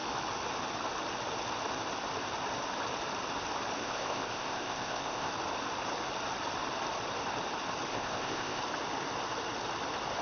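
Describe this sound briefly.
Steady rushing of running water, even and unbroken, with faint steady high tones above it.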